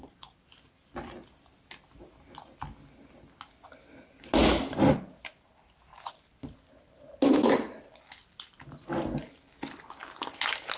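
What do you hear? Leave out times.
Thick slime being stirred with a spatula in a glass bowl.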